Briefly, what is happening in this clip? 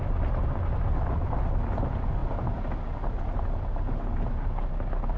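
Car driving slowly along a rough gravel track.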